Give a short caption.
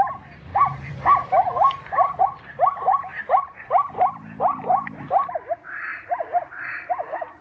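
A ground squirrel's short bursts of rapid, high-pitched clicking, with silent gaps between them.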